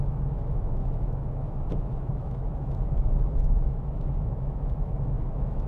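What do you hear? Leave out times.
Cabin noise of a Mitsubishi L200 pickup at a steady cruise: the 2.5 DI-D four-cylinder turbodiesel's low drone mixed with tyre and road noise, heard from inside the cab.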